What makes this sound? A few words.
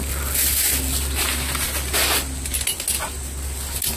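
handling noise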